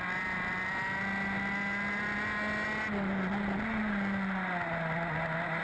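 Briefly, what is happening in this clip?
TM K9B 125cc two-stroke shifter kart engine at racing speed, heard onboard. Its note climbs and drops again and again as the kart accelerates through the gears and brakes for corners.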